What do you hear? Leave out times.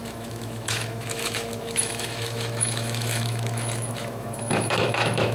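Small bags of trimmer hardware (bolts, nuts, washers) being handled: plastic bags crinkling and small metal parts clinking, with sharp clicks and knocks of the trimmer's plastic parts.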